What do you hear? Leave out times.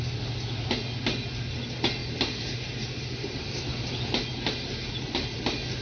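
Passenger coaches of a departing train rolling past, their wheels clacking over the rail joints in a fast irregular run of clicks over a low steady rumble.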